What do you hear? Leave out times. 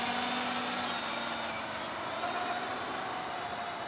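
Scarab 660 quadcopter's electric motors and propellers whining in flight.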